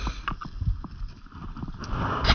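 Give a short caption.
Skis scraping and chattering over packed, chopped-up snow on a downhill run, with wind noise on the microphone.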